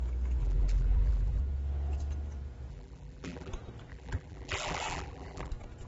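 Cordless drill/driver running briefly to drive a small 10-32 machine screw into a jounce bumper on an aluminium suspension rail: one short burst about four and a half seconds in, after a few faint clicks of handling.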